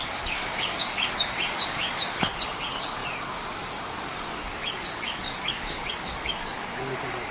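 A bird calling from the trees: a run of short, high, falling notes, about three a second, then a second run after a pause, over faint outdoor background noise.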